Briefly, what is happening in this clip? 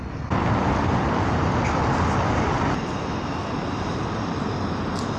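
Outdoor street ambience.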